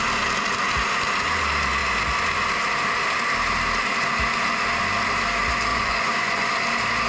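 Countertop electric blender running steadily and loudly, churning star apple pulp with water into a purple liquid.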